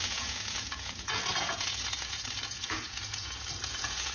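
A prawn sizzling in a little oil in a nonstick frying pan, a steady high hiss. A utensil turning it knocks and scrapes against the pan about four times.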